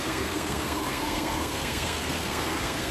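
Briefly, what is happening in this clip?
Radio-controlled 4x4 trucks' electric motors and drivetrains running as their tyres churn through deep mud and water, throwing up splashes.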